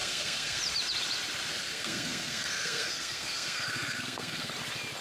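Outdoor ambience: a steady open-air hiss with a few short bird chirps, scattered faint clicks, and a faint low engine-like drone through the middle.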